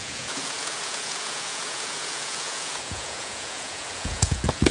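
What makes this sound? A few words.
stream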